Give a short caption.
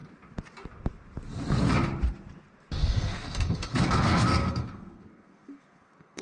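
Logs being pulled off a metal trailer bed: rough wood scraping and sliding along the metal.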